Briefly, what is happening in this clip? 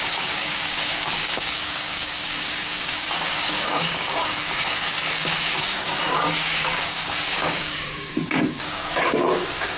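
Hot oil sizzling loudly in a metal kadai as whole spices (cinnamon, cloves, fennel seeds) fry.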